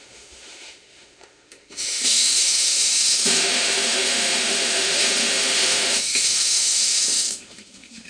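Pull-down kitchen faucet spraying into a stainless steel sink for about five seconds, then shut off. A steady hum runs under the spray for part of that time.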